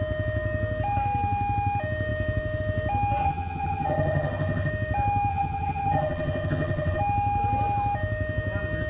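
Railway level-crossing warning siren sounding a steady two-tone hi-lo alarm, each tone held about a second, the signal that a train is approaching and the crossing is closed.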